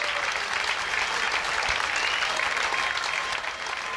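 Audience applauding steadily at the close of a live rock concert.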